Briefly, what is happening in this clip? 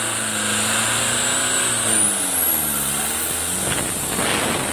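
New Holland 3630 tractor's diesel engine running at high revs.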